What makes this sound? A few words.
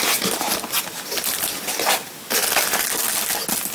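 plastic bag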